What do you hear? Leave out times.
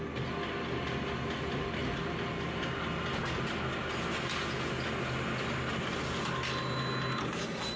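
Office multifunction copier making a copy. Scattered clicks and knocks come first.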